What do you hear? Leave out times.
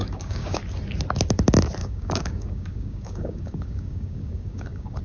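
Mame Shiba Inu chewing a green dental chew: faint, irregular crunching bites and clicks of teeth on the chew.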